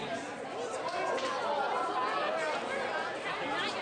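Loud, overlapping chatter of many people talking at once, with no single voice standing out.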